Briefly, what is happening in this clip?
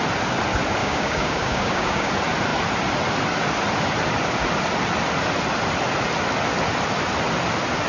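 Mountain creek rushing over rocks and small rapids: a steady, even rush of running water.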